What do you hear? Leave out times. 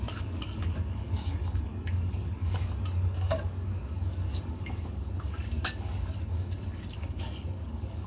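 Metal fork clinking and scraping on a stainless steel plate as noodles are scooped up: scattered sharp clicks over a steady low hum.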